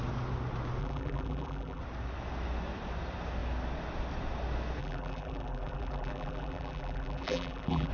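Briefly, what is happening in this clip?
Three shots from a 60-inch, 53-pound Toelke Whistler longbow, each a sharp snap of the string on release.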